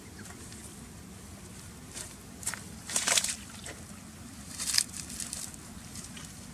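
Water sloshing and splashing in a few short bursts, the loudest about three seconds in, over a steady low rumble.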